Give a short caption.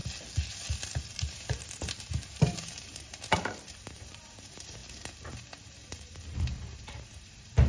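Ginger sautéing in hot olive oil in a pan, a steady sizzle, with frequent clicks, scrapes and a few louder knocks of the utensil stirring against the pan.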